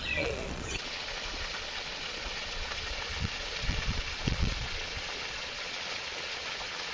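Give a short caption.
Outdoor ambience.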